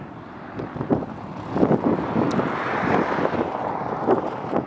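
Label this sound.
wind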